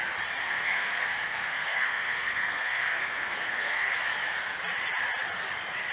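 A steady chorus of many overlapping animal calls from the lake and reeds. It forms an even, continuous wash strongest in the middle-high range, with no single call standing out.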